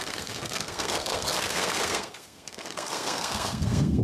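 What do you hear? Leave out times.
Dry straw crackling and rustling close by as donkeys nose through the bedding, in two stretches.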